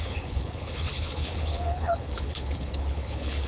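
A hen gives one short, soft call about one and a half seconds in, over a low steady rumble, with a few faint clicks.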